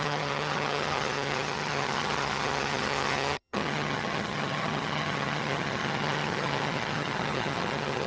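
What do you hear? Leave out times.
Small petrol engine of a firefighters' positive-pressure ventilation fan running at a steady speed, a constant engine drone with a fan's rush of air.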